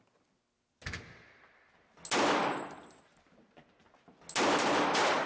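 A door shuts with a sharp knock, then one very loud gunshot rings out. About two seconds later a rapid volley of shots follows, roughly five a second.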